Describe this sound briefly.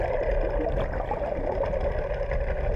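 Underwater sound through a submerged action camera.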